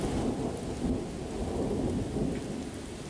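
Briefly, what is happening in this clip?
Steady rain falling during a thunderstorm.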